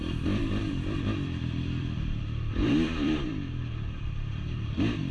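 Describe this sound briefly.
Honda CRF four-stroke dirt bike engine running under way off-road.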